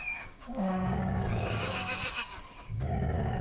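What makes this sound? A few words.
animal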